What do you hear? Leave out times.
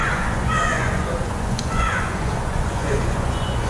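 Crows cawing faintly.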